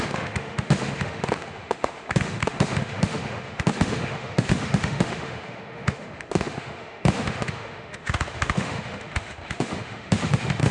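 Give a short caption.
Fireworks finale barrage: aerial shells bursting overhead in rapid succession, their reports overlapping into a dense, irregular string of booms and bangs.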